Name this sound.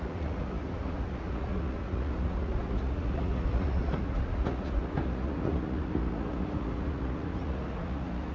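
engine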